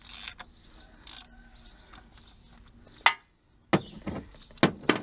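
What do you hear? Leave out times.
Ratchet with a 24 mm socket working the oil filter loose under the engine.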